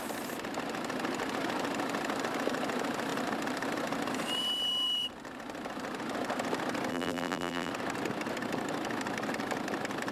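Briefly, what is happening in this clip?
A 7¼-inch gauge coal-fired live steam locomotive, a model of a Wren, running along the track with the steady noise of its exhaust and wheels on the rails.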